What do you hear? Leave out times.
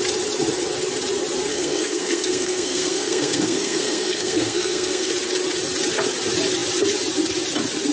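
Potato and carrot pieces sizzling with onions in a frying pan over a steady low hum, while a wooden spatula stirs them.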